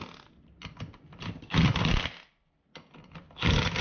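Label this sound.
impact driver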